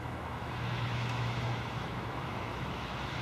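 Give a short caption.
Background motor-vehicle traffic: a low engine hum with several swells of tyre and engine noise as vehicles pass.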